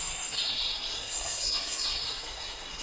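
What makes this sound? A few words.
bird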